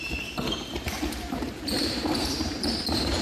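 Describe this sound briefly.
Korfball being played on a hall court: dull thuds of the ball and short squeaks of players' shoes on the floor.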